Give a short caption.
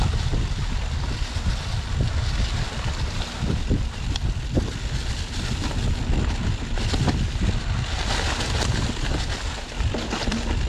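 Wind rushing over a moving camera's microphone while riding.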